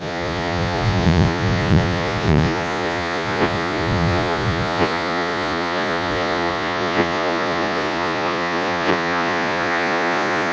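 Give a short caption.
A small mountain creek running over rocks: a steady rush of flowing water.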